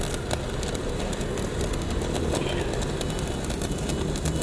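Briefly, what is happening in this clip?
Stick (arc) welding: a 4 mm electrode burning a continuous bead on steel plate from a BTEC three-board inverter welder set to its highest amperage. The arc crackles steadily without a break.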